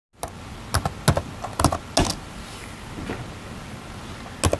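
Computer keyboard being typed on: about ten irregular keystrokes, a quick run in the first couple of seconds, the loudest a little after two seconds in, then two more near the end.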